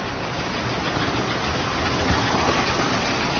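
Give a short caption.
Several toy electric trains running at once on three-rail track.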